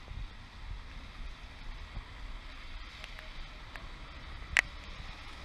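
Light rain hissing steadily on wet pavement, with scattered sharp ticks and one loud tick about four and a half seconds in.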